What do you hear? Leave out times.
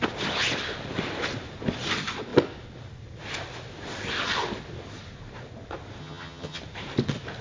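Two grapplers in gis drilling an armbar on a foam mat: scattered thumps and slaps of bodies, hands and feet on the mat, with rustling of the heavy cotton gis.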